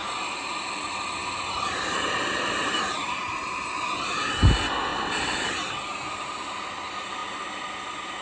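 Electric heat gun running on its low setting, a steady blowing hiss. A brief thump about four and a half seconds in.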